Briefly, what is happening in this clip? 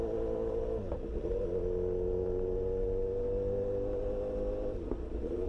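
BMW S1000XR's inline-four engine on the move.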